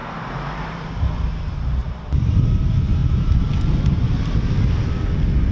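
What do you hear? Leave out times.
A Ford Transit van driving past and pulling away up the road.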